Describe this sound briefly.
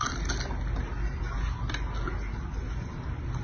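Crab shell cracking and crunching between teeth as crab is eaten: scattered short cracks.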